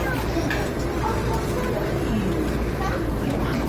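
Background chatter of several people talking at once in a busy diner, indistinct voices with no single speaker in front.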